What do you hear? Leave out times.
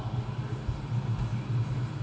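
Steady low rumble from the launch webcast's audio, played through the monitor's speakers.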